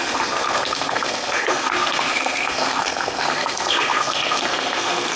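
Thick chickpea curry gravy bubbling as it simmers in a pan, stirred with a ladle, with many small pops and one sharper tap about two seconds in.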